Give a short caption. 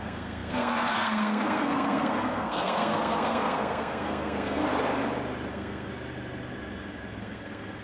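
Hyundai Sonata taxi moving slowly through an underground car park: a low engine hum, with its tyres hissing over the wet floor in several surges.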